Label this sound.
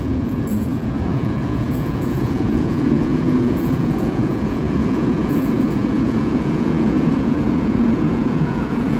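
subway train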